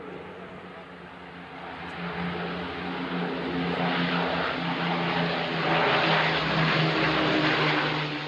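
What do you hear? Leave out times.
Avro Lancaster bomber flying over.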